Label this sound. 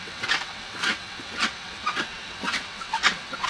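film rubbing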